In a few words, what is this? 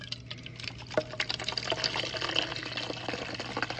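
pouring drink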